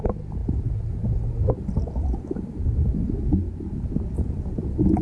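Muffled rumble and gurgle of stream water heard through an underwater camera, with scattered knocks and clicks, most likely from hands and the grayling moving in the shallow current.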